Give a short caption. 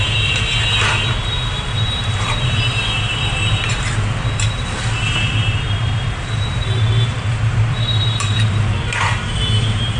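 Metal ladle stirring and scraping a thick eggplant and onion mixture in a non-stick frying pan, with scattered clicks and short squeaks of metal on the pan, over a steady low hum.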